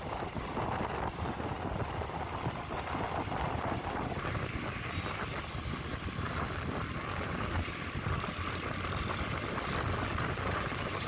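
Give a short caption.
Road traffic noise of motor vehicles, running on steadily with irregular louder swells and knocks.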